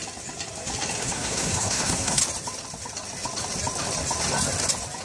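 Hit-and-miss engine running and driving a Marvel draw cut power hacksaw, with a steady clatter of small clicks and knocks from the machinery.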